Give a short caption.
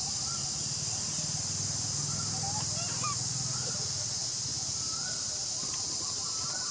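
Steady high-pitched drone of insects.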